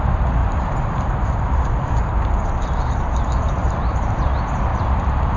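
Steady outdoor noise with a heavy low rumble, typical of wind buffeting the camera microphone, with a few faint high chirps in the middle.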